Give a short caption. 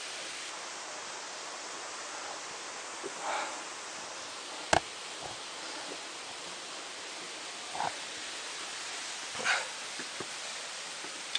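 Steady rushing noise of running water.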